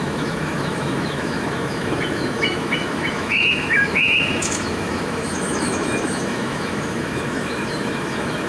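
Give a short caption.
Male Japanese thrush singing.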